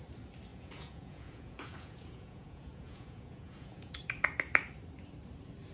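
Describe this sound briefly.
Kittens playing on a hardwood floor.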